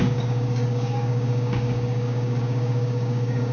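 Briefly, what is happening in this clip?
A kitchen appliance motor running with a steady low hum.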